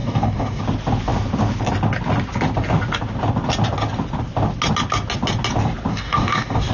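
A utensil clinking and scraping against a stainless steel bowl as canned cat food is mixed into dry kibble, with softer clicks at first and a quick run of sharp, ringing clinks, several a second, about four and a half seconds in.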